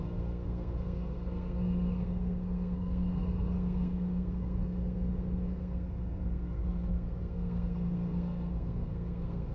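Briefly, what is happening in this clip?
Exhaust note of a 2012 Triumph Bonneville SE's air-cooled parallel twin through a British Customs Predator exhaust, picked up close to the pipe. It runs at a steady cruising speed, the note swelling slightly a few times with small throttle changes.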